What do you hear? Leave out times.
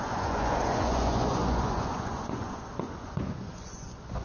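Aerial fireworks display: a series of sharp bangs from shells bursting overhead.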